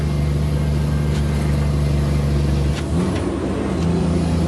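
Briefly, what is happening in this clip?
Shacman F3000 truck's diesel engine pulling on the road, heard from inside the cab.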